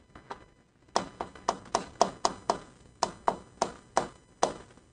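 Stylus tapping and clicking against the glass of an interactive touchscreen board while handwriting a word: a dozen or so sharp taps, about three a second, starting about a second in.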